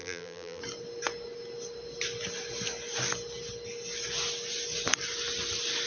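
A hand brushing and spreading flour across a countertop, soft swishes, over a steady faint hum. There are two light clicks, about a second in and near the middle.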